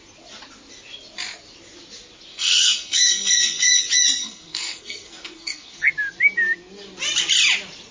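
Alexandrine parakeet squawking: a harsh burst a few seconds in, then a quick run of about five harsh calls, a few short whistled chirps, and one more loud squawk near the end.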